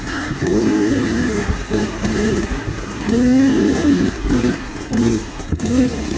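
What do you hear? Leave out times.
Yamaha YZ250 two-stroke dirt bike engine revving up and down again and again under the rider's throttle as it is ridden hard over rough trail.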